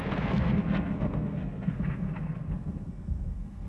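Deep rumble of an explosion in a film soundtrack, with scattered crackling, slowly dying away.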